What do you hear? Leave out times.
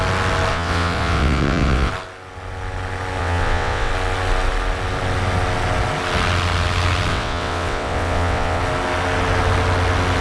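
Vittorazi Moster 185 single-cylinder two-stroke paramotor engine and propeller running smoothly in flight: a steady drone with several even tones, over wind rushing on the microphone.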